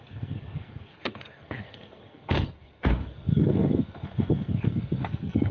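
Two sharp knocks about half a second apart inside a car, then an uneven low rumbling and bumping.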